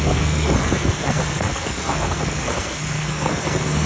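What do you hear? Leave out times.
A motor boat under way.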